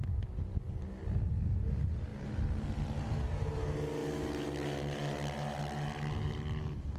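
A 125 cc racing pit bike engine running hard as the bike goes by the camera, its pitch bending down and up with speed and throttle through a corner.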